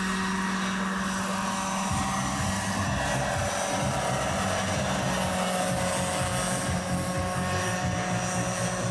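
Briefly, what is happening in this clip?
Radio-controlled scale model of a BK 117 helicopter in flight: a steady humming whine from its drive and rotors.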